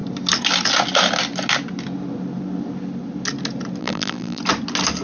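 Dillon 550 progressive reloading press and brass 9mm cases giving off a run of sharp metallic clicks and clinks as the press is worked, in two clusters, the sharpest click near the end.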